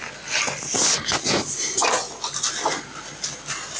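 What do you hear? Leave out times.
Kittens mewing.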